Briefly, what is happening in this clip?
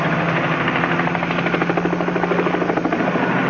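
Bell 47 helicopter in flight, its piston engine and rotor running steadily with a fast, even throbbing chop.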